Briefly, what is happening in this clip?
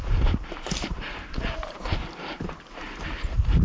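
Footsteps of a person walking over stony, ploughed ground, a steady run of crunching steps.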